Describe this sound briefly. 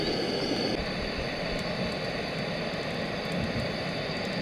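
Water poured from a plastic bottle into a stainless kettle on a camping gas stove.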